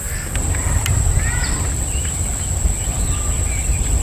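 Rural outdoor ambience: a low, uneven rumble under a few short bird chirps, with a steady thin high-pitched tone throughout. There is a single sharp click about a second in.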